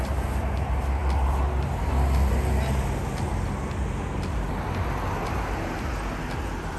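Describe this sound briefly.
Road traffic on a highway close by.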